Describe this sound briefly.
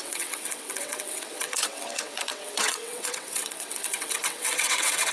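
Hand wrenches and bolt hardware clinking and clicking on steel as an awning mounting bracket is fastened to a metal roof basket: irregular, sharp metallic taps and rattles.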